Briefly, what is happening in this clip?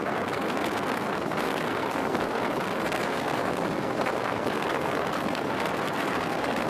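Steady rush of wind on the microphone over the rolling noise of a passenger train running at speed, heard from beside the carriage.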